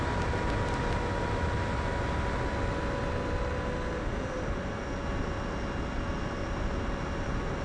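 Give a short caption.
R/C model F-16's motor running at a steady high whine, heard from a camera mounted on the plane.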